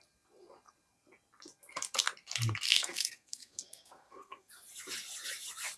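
Paper candy wrapper crinkling and rustling as Mamba fruit chews are handled and eaten, in clusters of crackles with a longer rustle about five seconds in, mixed with chewing.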